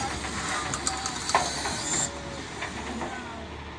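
Steel clanks as a locomotive is hauled by chain onto a steel lowboy trailer: a sharp clank at the start and a knock that rings briefly about one and a half seconds in. Underneath is a steady hiss and the low running of an idling diesel truck.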